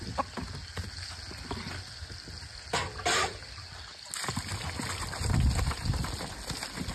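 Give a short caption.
Small knife peeling and cutting onions by hand, with scattered small clicks and scrapes.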